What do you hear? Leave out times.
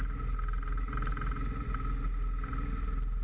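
2017 Ski-Doo snowmobile's 850 E-TEC two-stroke twin running.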